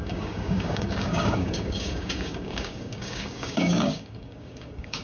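Small hard objects clicking and clinking as things are handled on a kitchen counter, with one louder knock a little under four seconds in.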